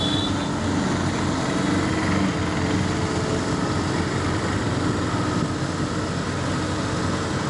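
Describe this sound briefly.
Diesel engine of a 10-ton JCB single-drum vibratory roller running steadily as it compacts sand.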